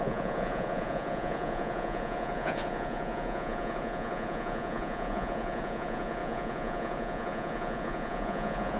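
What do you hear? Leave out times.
BMW 7 Series engine idling steadily while the car is moved by remote-control parking from the Display Key.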